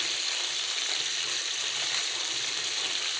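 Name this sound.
frying fish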